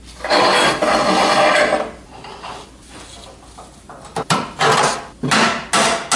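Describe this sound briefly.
Rusty pressed-steel toy truck parts clanking and scraping on a wooden workbench as they are handled and taken apart.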